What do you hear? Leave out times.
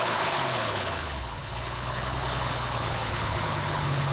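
Porsche 911 (993) air-cooled flat-six with Varioram intake idling steadily.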